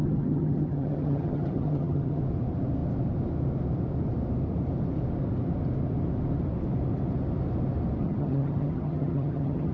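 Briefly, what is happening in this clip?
Steady engine and airflow drone inside the economy cabin of a Boeing 767-300ER at cruise, deep and even.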